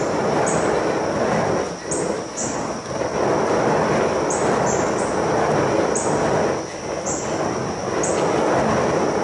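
Burning wicks of a spinning polypro fire hoop whooshing through the air, the rushing swelling and easing every second or so as the flames pass. A steady high insect trill goes on underneath.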